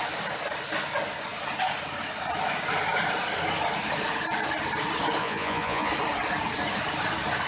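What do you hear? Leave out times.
Coffee huller driven by a small single-cylinder petrol engine, running steadily while hulling dry coffee beans: a loud, steady rushing hiss over the engine's drone.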